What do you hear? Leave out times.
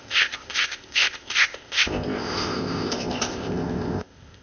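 Hand-twisted spice grinder grinding over a dish of fish.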